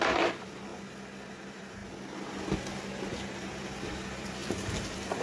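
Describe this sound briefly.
Robot vacuum humming steadily.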